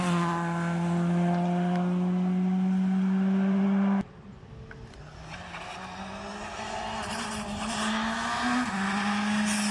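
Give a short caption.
Several R5 rally cars, among them a Skoda Fabia and a Ford Fiesta, passing flat out, their turbocharged four-cylinder engines held at high revs with sudden drops in pitch at each upshift.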